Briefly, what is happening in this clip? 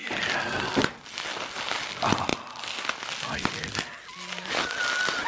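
Clear plastic wrapping crumpled and crinkled in a hand close to the microphone: a continuous rustle broken by many sharp crackles.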